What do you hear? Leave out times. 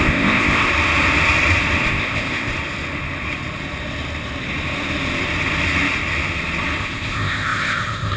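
Continuous engine noise mixed with wind on the microphone, swelling and easing in level without a break.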